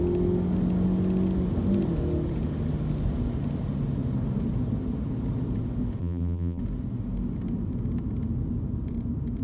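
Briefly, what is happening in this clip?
Mini John Cooper Works four-cylinder engine through its JCW Pro exhaust, heard from inside the cabin while driving.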